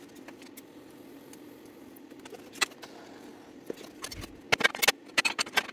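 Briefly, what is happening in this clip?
Steel clamps and metal parts clinking and knocking on a perforated steel welding table as a weld is set up, in scattered clusters of sharp metallic clicks. A steady low hum runs under the first part and fades.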